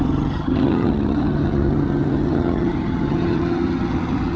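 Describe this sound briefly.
Husqvarna 701's big single-cylinder engine pulling at steady revs during a wheelie attempt.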